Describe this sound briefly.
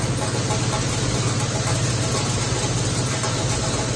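Automatic screw and bonded washer assembly and packing machine (Zen-Young ZYL-75) running: a steady low hum with a hiss of machinery.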